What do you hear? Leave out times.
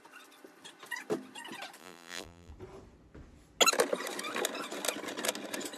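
Irregular small clicks, knocks and scrapes of hand tools and fingers working on a faucet's mounting hardware under a kitchen sink.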